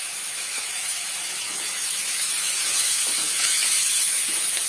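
Chopped tomatoes, onion and green chillies sizzling as they fry in a kadai, cooking down until soft, with a wooden spatula stirring and scraping through them. The sizzle is steady and grows a little louder about two seconds in.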